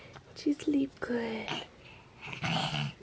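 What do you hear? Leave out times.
A baby cooing in short pitched sounds.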